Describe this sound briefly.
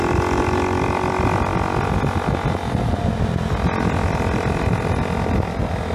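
Honda Monkey's small 49cc four-stroke single-cylinder engine running on the move.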